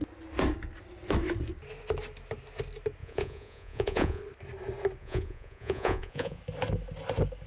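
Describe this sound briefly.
Kitchen knife chopping softened kabocha squash on a plastic cutting board.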